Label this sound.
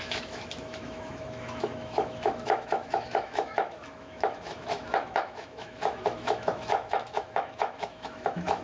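knife chopping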